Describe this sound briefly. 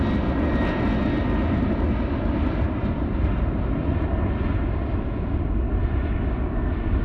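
Jet airliner passing close by.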